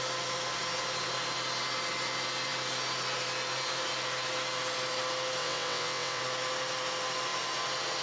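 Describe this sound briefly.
Electric chainsaw mill with a ripping chain sawing lengthwise through a log on automatic feed: a steady motor hum and whine with the chain cutting.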